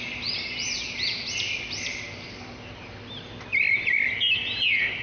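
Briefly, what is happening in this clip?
Budgerigars chattering and warbling: a continuous run of quick chirps.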